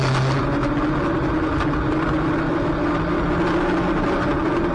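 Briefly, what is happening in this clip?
Junior banger race car's engine running hard, its pitch rising and falling as it accelerates and lifts. Frequent sharp knocks and clatters sound over the top.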